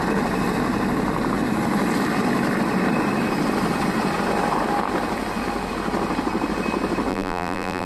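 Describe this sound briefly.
Helicopter landing, its rotor beating and turbine running with a steady high whine as it settles onto snow in its own downwash.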